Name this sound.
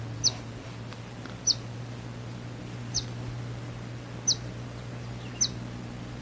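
bird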